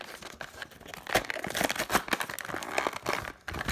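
Clear plastic blister of a die-cast toy car package crinkling and crackling as hands pull it free of its cardboard backing card, in a rapid, irregular run of crackles.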